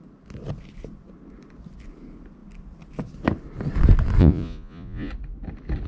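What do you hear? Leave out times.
Handling noise from stripped stranded wires being worked into the screw terminals of a 240 V to 12 V converter: light clicks, taps and rustling.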